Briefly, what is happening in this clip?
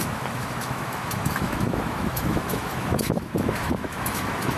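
Steady outdoor background noise with scattered light clicks and jingles: sandal footsteps on asphalt and a leashed dog's gear as handler and dog walk.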